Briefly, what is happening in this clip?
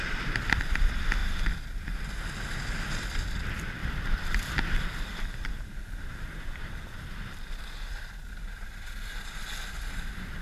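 Salomon Q90 all-mountain skis sliding and carving down firm, groomed snow: a continuous scraping hiss that swells and eases, over a low rush of wind on the microphone.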